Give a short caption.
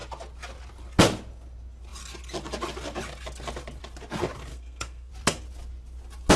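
Latex party balloons bursting as a dog bites them.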